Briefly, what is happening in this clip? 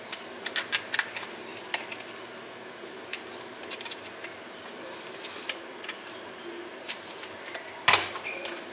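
Irregular crinkling and clicking of clear plastic wrap and small cardboard card boxes being handled on a desk.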